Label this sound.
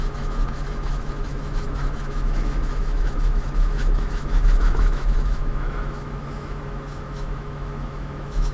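paintbrush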